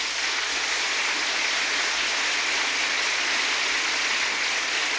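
Audience applauding, a steady clapping.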